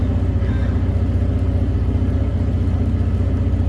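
Suzuki 350 outboard engines idling steadily on a flushing hose, with an even low pulse.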